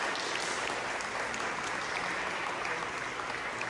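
Audience applauding: a steady wash of clapping with sharp individual claps standing out.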